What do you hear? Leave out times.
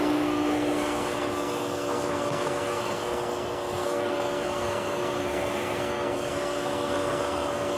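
Table-mounted router spinning a lock miter bit: a high whine that sits lower in pitch and louder while the bit is cutting through the workpiece.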